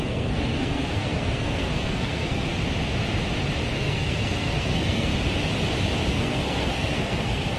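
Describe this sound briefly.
Ocean surf breaking on a beach.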